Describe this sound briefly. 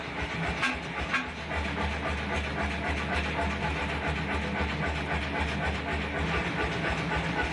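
Electric fan motor in a metalworking shop running steadily with a low hum and a hiss.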